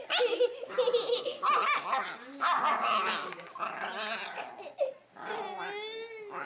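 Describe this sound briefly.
Boxer puppy play-growling and barking, a fierce-sounding fake growl from a small puppy, mixed with a young child's laughter.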